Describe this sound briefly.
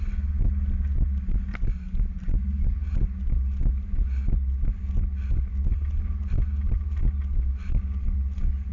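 Heavy wind rumble on a camera microphone worn by a running person.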